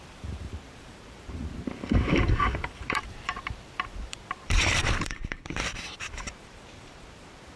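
Rustling, scraping and clicks as someone moves about inside a van cabin handling the camera, with a loud scraping knock about five seconds in.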